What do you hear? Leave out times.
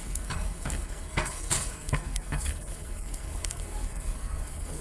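Bicycle rolling over stone paving.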